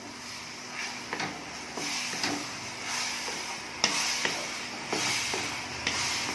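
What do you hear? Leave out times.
Wooden spatula stirring and pressing thick mashed banana cooking in ghee in a nonstick kadai for halwa.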